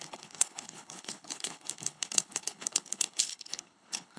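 Carpet seam roller being rolled back and forth over a glued carpet patch, making a rapid, irregular run of clicks and crackles in the pile. The clicking stops about three and a half seconds in.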